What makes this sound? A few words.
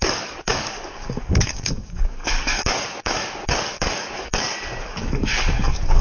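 pistol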